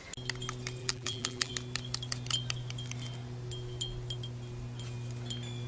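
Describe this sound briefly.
Metal wind chimes ringing in light, irregular strikes.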